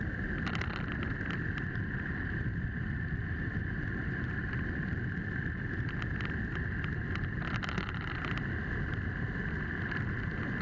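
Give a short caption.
Steady road and wind noise from a vehicle driving along a paved road, with a constant high hum over a deep rumble and a few light ticks.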